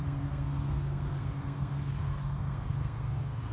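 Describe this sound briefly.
Bumblebee buzzing low from its fast-beating wings, the buzz coming and going as it moves among the flowers, over a steady high-pitched insect chorus.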